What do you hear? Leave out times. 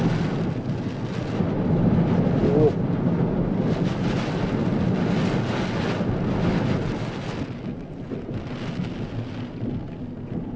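Typhoon wind and rain, with gusts buffeting the microphone.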